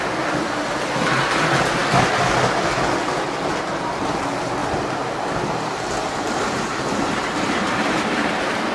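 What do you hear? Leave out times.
Postwar Lionel O-gauge electric train running steadily on three-rail tubular steel track.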